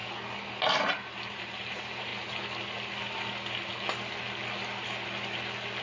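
Marinated mushrooms sizzling steadily in olive oil in a frying pan, with one sharp clack about half a second in.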